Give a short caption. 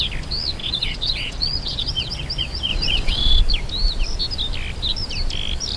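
Continuous birdsong: a dense stream of rapid chirps and falling whistled notes, with no pause.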